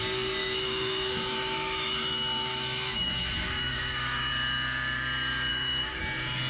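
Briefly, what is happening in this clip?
CNC milling machine cutting G10 fiberglass composite with a 1/2-inch diamond-coated burr-style end mill at 3820 RPM under flood coolant: a steady machining hum with a high whine over the hiss of the coolant spray.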